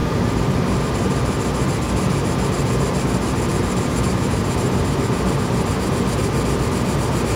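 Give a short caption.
Green colored pencil shading on paper.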